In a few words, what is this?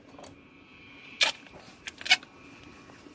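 pipe knock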